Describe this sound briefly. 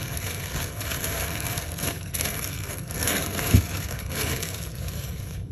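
Plastic bubble-wrap pouch crinkling and rustling as it is handled and opened by hand, with many small crackles.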